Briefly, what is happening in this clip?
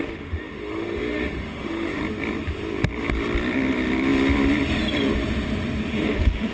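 Dirt bike engine at full throttle, its pitch rising and falling again and again as the rider rides the throttle and shifts through the gears, with frequent short thumps as the bike hits the track's bumps.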